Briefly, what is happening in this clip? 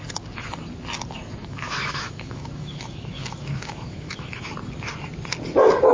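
Domestic cat chewing on a small snake: a steady run of faint crunching clicks from its bites.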